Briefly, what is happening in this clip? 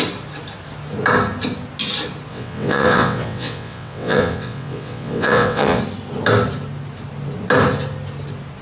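A wrench turning the screw of a gear puller to draw a stuck pulley off a mower-deck spindle, held on by a keyway and no set screw.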